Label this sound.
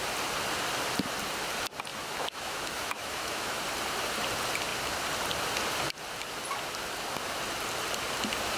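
ambient noise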